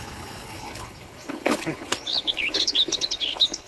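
A small bird singing a fast run of sweeping chirps that starts about halfway in and keeps going. Before it, a faint steady whine cuts off about a second in, and a couple of brief knocks follow.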